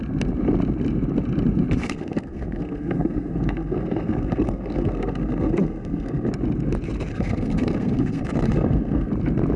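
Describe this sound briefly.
Mountain bike rolling over packed snow.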